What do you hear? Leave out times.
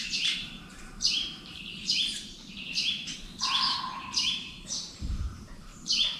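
Birds calling and chirping.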